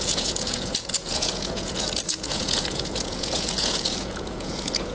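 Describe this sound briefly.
Close-miked crackling of raw prawn shell and wet squishing of the flesh as gloved hands peel it apart, with the plastic gloves rustling.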